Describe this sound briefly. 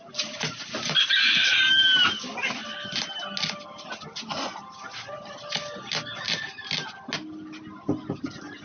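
Kitchen knife chopping onion on a cutting board, a string of quick knocks.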